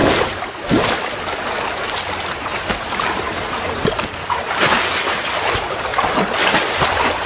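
Shallow river running over stones, a steady rush of water with scattered short splashes.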